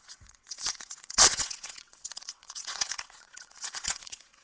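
Trading-card pack wrapper torn open and crumpled by hand: a run of irregular crinkling rips, loudest about one and a half seconds in.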